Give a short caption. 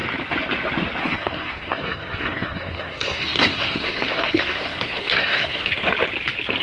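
Short, high, rising chirps of small birds repeat over outdoor ambience, with a few sharp clicks and knocks.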